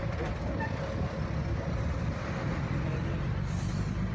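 Steady road traffic noise: the rumble of vehicles passing on a city street.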